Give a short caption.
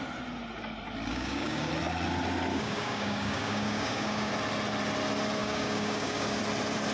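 Caterpillar D6R XL bulldozer's diesel engine working as the dozer pushes earth with its blade.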